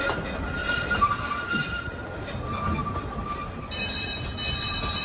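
Passenger railway car running slowly on a curve, with a steady rumble of wheels on rail. A thin wheel squeal comes and goes, and a higher squeal of several tones sets in about three and a half seconds in.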